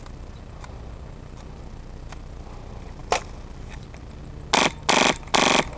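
Three short bursts of rapid fire from a Polarstar-powered airsoft M4, each about a fifth of a second long, coming in quick succession about four and a half seconds in. A single sharp click sounds about a second and a half before them.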